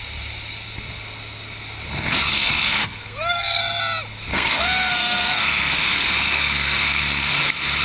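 Small plane's engine droning inside the cabin with rushing wind noise that grows louder about two seconds in. Near the middle come two long, held, high-pitched shouts.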